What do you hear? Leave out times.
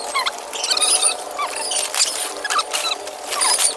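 Dry sticks and palm-frond stems crackling and snapping, with woven plastic sacks rustling, as the sticks are stuffed into the sacks; a busy, irregular run of clicks and crackles.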